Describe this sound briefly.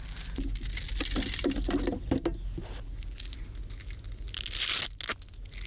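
Handling noise from a body-mounted camera: jacket fabric rustling and rubbing against the microphone as the wearer moves over the rocks and sits down.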